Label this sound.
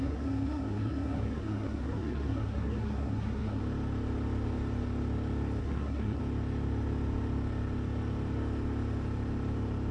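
boat motor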